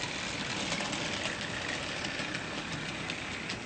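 Kumata brass N scale model of a Milwaukee Road EP-2 Bipolar electric locomotive, freshly repaired, running along the track. A faint high whirr of its motor and gearing comes with quick irregular clicks from the wheels on the rails, getting slightly quieter near the end.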